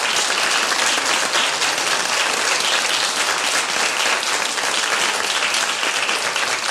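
Audience applauding, a dense, steady clapping that holds at the same level throughout.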